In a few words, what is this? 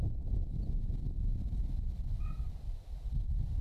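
crossbow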